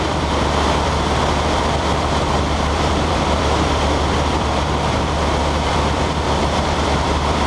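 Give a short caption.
Piper Cub's engine and propeller running steadily in cruise flight, a constant low drone with heavy wind rush over the airframe.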